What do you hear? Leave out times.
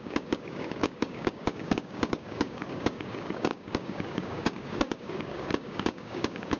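Aerial fireworks going off.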